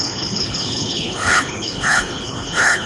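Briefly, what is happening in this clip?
House crow cawing in short calls.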